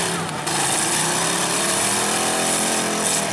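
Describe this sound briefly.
Several demolition derby cars' engines running hard as they push against each other in the pile.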